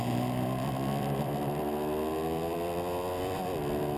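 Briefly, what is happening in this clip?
A 140cc pit bike's engine, heard from onboard at race pace. The revs climb hard out of each corner and drop as the rider backs off for the next, over and over through the lap, with wind rushing over the microphone.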